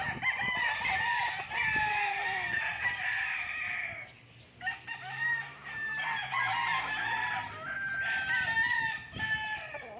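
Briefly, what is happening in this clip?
Several gamecocks crowing over one another in repeated long crows.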